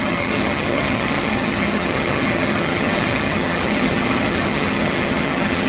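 Jet aerator running steadily: a constant mechanical hum under the rush of water churning and boiling at the surface.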